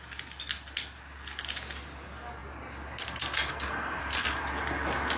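Small metal clinks and taps as 10 mm nuts are put onto the studs of a motorcycle clutch plate, a few faint ones at first and a quick cluster of sharper clicks past the middle.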